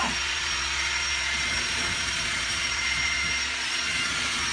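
Power drill running steadily with its bit grinding into a Philips flat-screen TV's glass front: a continuous motor whine with no break.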